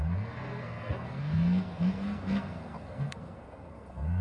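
Nissan Patrol 4x4's engine revving hard off-road, its pitch rising in repeated surges as the driver gets on the throttle. There is a single short, sharp click about three seconds in.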